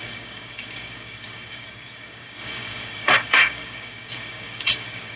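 Hard plastic trading-card holders clicking as they are handled: two sharp clicks about a quarter second apart a little past the middle, then a softer one about a second and a half later, with quiet room tone between.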